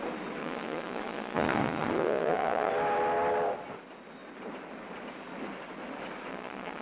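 Union Pacific 9000-class 4-12-2 steam locomotive under way, with a whistle blast about one and a half seconds in: a chord of several tones that rises briefly, holds for under two seconds and cuts off suddenly. Steady running noise underneath.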